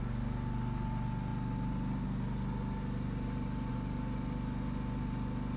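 Genmax GM10500iETC tri-fuel inverter generator's 458 cc four-stroke OHV engine running steadily on propane at about 25% load. A thin steady whine sits above the low engine hum.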